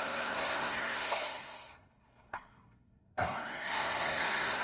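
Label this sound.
circular saw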